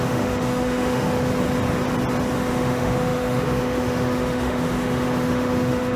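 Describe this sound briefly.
Steady hum of concrete paving-block production-line machinery, with two steady tones, one an octave above the other.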